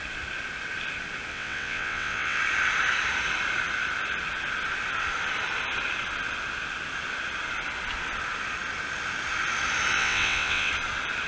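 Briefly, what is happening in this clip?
Steady rushing wind and tyre noise from a road bike riding along a road, swelling gently a couple of times.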